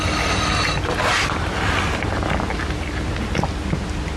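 A cat chewing and tearing at a raw boneless chicken thigh: wet chewing with scattered short clicks and smacks. A louder brief rustling hiss comes about one and a half seconds in.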